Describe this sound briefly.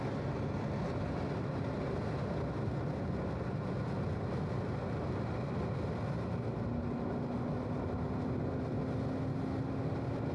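Corvette Z06's supercharged V8 heard from inside the cabin, pulling hard in third gear at track speed over heavy road and tyre noise. Its pitch climbs gradually, drops briefly.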